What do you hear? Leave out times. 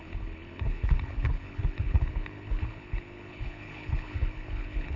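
Dirt bike engine running under heavy wind buffeting on a helmet-mounted camera.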